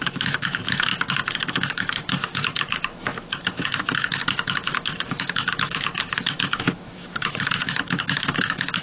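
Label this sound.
mechanical keyboard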